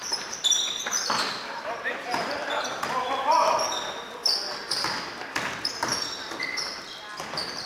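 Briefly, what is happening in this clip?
Basketball game in a sports hall: sneakers squeaking on the court floor, the ball bouncing and players calling out.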